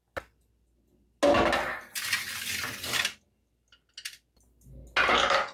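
A metal baking tray clanks onto the wire rack of a countertop electric oven and scrapes and rattles as it is pushed in, with another clatter near the end as the oven door is shut.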